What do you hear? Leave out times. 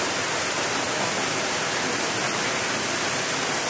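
Small waterfall pouring down a rock face: a steady, even rushing of water.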